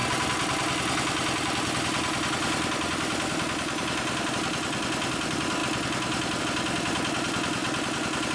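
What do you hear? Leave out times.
Small engine driving a belt-driven air compressor, running steadily at an even speed.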